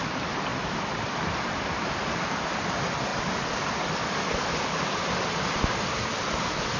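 Steady rushing of a small forest stream, with one short knock about five and a half seconds in.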